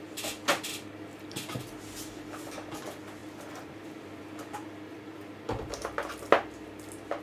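Scattered light clicks and rustles of trading cards and their packaging being handled on a table, with a cluster of sharper clicks about five and a half to six and a half seconds in, over a faint steady hum.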